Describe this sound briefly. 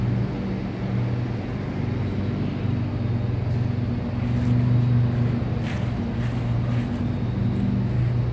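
A steady low mechanical hum, a motor or engine running without change.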